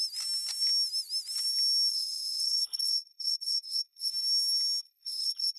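Dremel rotary tool running at high speed with a high, steady whine, its pitch dipping briefly several times as the cutting disc is pressed into the winch shaft to cut retaining-ring grooves.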